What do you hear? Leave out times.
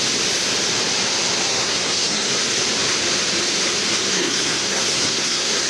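Covered hopper cars of a freight train rolling past close by: a steady, loud noise of steel wheels running on the rails.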